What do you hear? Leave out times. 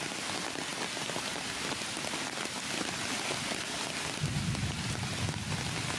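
Steady rain falling on the ground and leaves, an even hiss.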